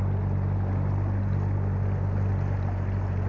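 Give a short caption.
Small boat's outboard motor running at a steady speed, a low steady hum with water noise over it.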